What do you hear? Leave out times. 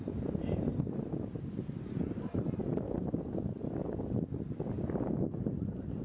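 Wind buffeting the microphone, a dense low rumble with gusts.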